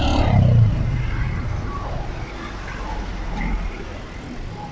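Low rumble of a motor vehicle on the road, loudest at first and fading away over a few seconds.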